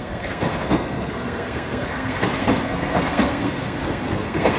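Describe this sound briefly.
Korail resistor-controlled electric commuter train pulling out and running past.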